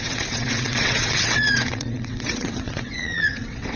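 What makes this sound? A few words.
birds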